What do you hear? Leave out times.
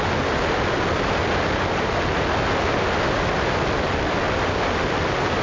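Steady rush of airflow over a wing-mounted camera's microphone on a Sonex light aircraft in flight, with a low steady hum from the engine and propeller underneath.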